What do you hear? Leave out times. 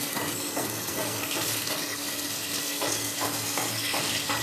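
Fish pieces sizzling in hot oil in a saucepan, a steady even frying hiss.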